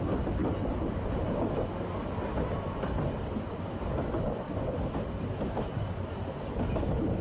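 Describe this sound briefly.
2 ft narrow-gauge train running on the track, heard from an open carriage window: a steady rumble of the coaches' wheels on the rails, with faint irregular clicks.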